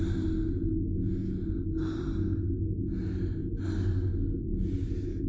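A person breathing hard, with quick noisy breaths about twice a second, over a steady low hum.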